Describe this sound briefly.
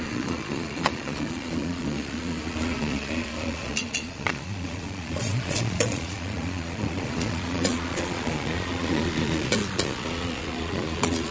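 Steady low rumble of passing road traffic, swelling now and then as vehicles go by. Over it come scattered sharp clinks of metal on metal: a fork and a steel bowl knocking against a stainless steel cup as egg and chopped spring onions are mixed.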